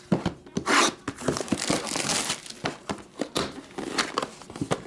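Plastic shrink wrap crinkling and tearing as it is stripped off a trading-card hobby box, mixed with sharp taps and knocks of the boxes being handled.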